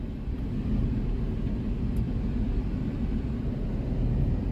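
Steady engine and road noise heard inside the cabin of a Toyota Fortuner SUV driving over an unpaved dirt road.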